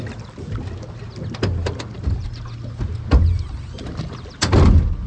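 Knocks and thumps on an aluminum boat's deck and hull as a person moves about on it. The loudest thump comes about four and a half seconds in, with a sharper knock just after.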